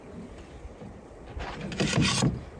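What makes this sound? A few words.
handling noise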